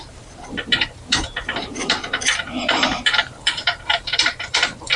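A string of faint, irregular light clicks, coming more often toward the end, as the alternator's lower anchor bolt is turned out by hand.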